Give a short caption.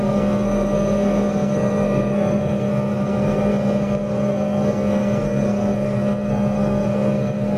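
Helicopter engine and rotor running steadily in flight, heard from inside the cabin as a constant drone with a strong low hum.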